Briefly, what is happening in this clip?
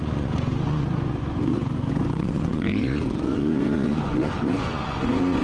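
KTM dirt bike engine running under throttle.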